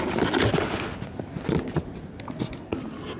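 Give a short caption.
Knife cutting and tearing open the wrapping of a cardboard parcel: the packaging crackles and crinkles in short, irregular bursts.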